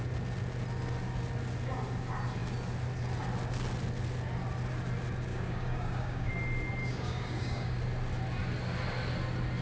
In the restaurant, Freezer Noise, Television sound, Sony PCM D50 + Soundman OKM II
Yonghe District, New Taipei City, Taiwan, 7 August 2013